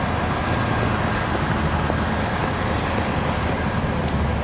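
Steady low drone of idling diesel truck engines, even throughout with no distinct events.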